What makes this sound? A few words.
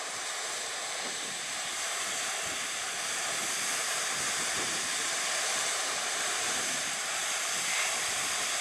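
sea waves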